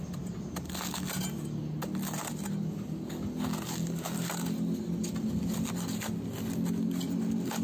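A machete blade cutting and scraping into the soft, fibrous core of a cut banana stem to hollow it out: irregular sharp clicks and crunches, over a steady low hum.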